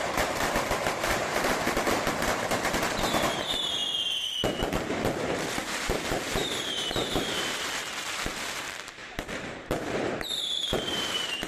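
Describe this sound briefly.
Mascletà firecracker barrage: a dense, unbroken rattle of bangs that starts abruptly.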